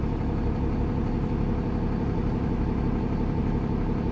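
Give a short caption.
Dennis Trident 2/Enviro400 bus's retrofitted Cummins ISCe diesel idling steadily while the bus stands, heard from inside the passenger saloon.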